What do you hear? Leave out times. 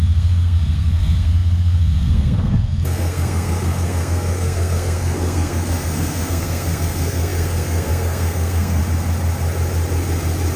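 Steady low drone of a ferry's engines running at cruising speed, heard on deck with the wake rushing behind.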